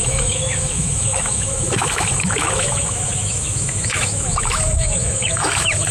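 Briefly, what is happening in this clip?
A hooked fish splashing and thrashing at the water's surface as it is played on a rod and line, in short irregular splashes.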